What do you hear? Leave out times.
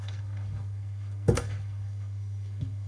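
Potatoes being handled and put into a steel pot of salted water: scattered light knocks and handling noises.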